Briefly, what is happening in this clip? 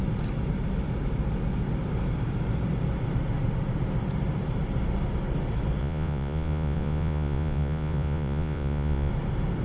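Steady low drone of a large ship's diesel machinery, a layered hum of several even tones that holds the same pitch and level throughout.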